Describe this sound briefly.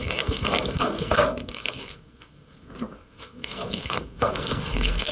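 Small metallic clicks and scrapes of a large flat-blade screwdriver turning the stiff screw of a gas isolation valve on a gas fire's supply pipe, shutting the fire off.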